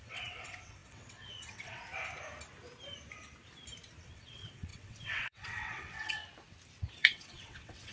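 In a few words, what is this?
rooster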